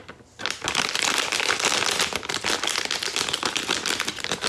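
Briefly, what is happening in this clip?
A thin plastic bag being handled.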